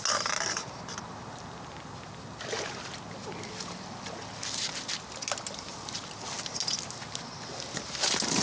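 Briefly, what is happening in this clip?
Handling noise from landing a fish by hand: scattered knocks and rustles of a landing net and fishing gear.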